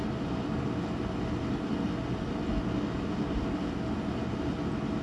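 Steady low mechanical drone with a faint, unchanging hum.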